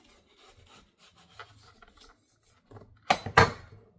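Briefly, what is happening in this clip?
Knife cutting and scraping through watermelon rind and flesh.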